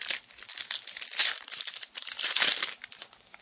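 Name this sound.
card pack wrapper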